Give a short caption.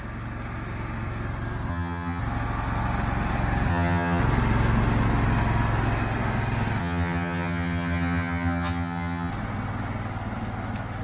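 Engine of a farm machine running steadily.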